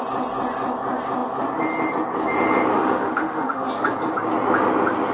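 Scale RC CAT 140H motor grader running, its sound playing a steady diesel engine note, with two short reversing-alarm beeps about one and a half seconds in as it backs along the trailer.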